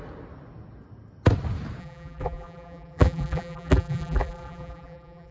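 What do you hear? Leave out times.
Aerial firework shells bursting in a rapid, irregular barrage of loud bangs, each trailing off in echo.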